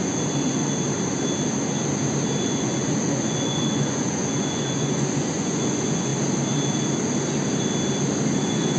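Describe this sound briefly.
Steady hum and rushing noise of a Moscow metro 81-760 Oka train standing at the platform with its doors open.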